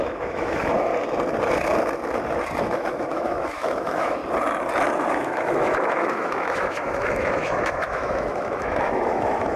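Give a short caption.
Skateboard wheels rolling fast on asphalt during a downhill run: a steady rolling noise with a few short clicks and knocks from the board.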